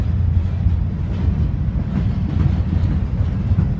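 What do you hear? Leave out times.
Freight cars of a slow mixed freight train rolling past: a steady low rumble of steel wheels on the rails, with faint clicks scattered through it.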